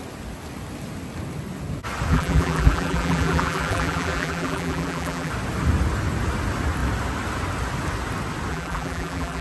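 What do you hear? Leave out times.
Heavy rain falling steadily during a thunderstorm.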